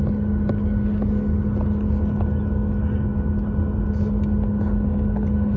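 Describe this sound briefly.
Steady cabin drone of a Boeing 737-8 MAX taxiing, its CFM LEAP-1B engines at idle giving a constant low hum over the rumble of the aircraft rolling along the taxiway.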